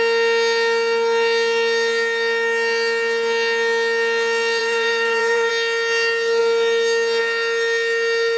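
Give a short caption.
Sentry 10V2T outdoor warning siren sounding a steady alert tone during a test: one unbroken, loud held pitch with its overtones, the loudness wavering only slightly.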